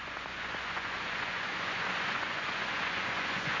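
A steady hiss-like noise that slowly swells louder, over a low steady hum, and stops abruptly near the end.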